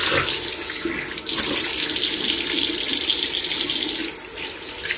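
Bathroom sink tap running, with water splashing as cleansing gel is rinsed off the face; the splashing grows louder about one and a half seconds in.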